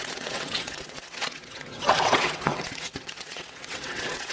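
Packaging bag crinkling and rustling as it is handled, with many small clicks and a louder rustle about two seconds in.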